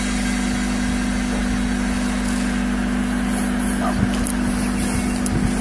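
Blackpool's Western Train heritage tram running slowly along the track, heard from on board: a steady low hum, with a few light clicks and knocks about four seconds in and near the end.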